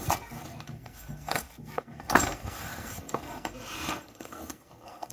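Cardboard packaging being handled by hand: flaps and inserts rubbing, sliding and knocking in an irregular run, with a sharper knock about two seconds in.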